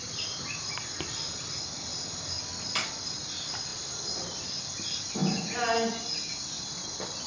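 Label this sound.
insects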